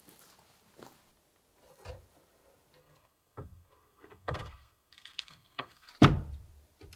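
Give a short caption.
Wooden pallets and boards being handled: scattered knocks and clunks of wood on wood.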